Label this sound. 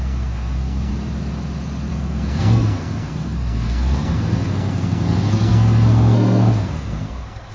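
tractor engine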